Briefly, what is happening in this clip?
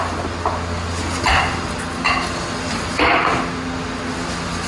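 Irregular metallic clanks and knocks as the old rubber track of a Gehl CTL-70 tracked skid steer is worked off its idler and rollers by hand and dragged clear, over a steady low hum.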